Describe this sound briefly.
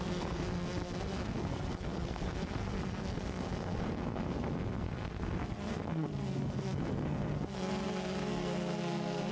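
DJI Phantom 2 quadcopter's motors and propellers buzzing, recorded by the camera on the drone itself, with wind on the microphone.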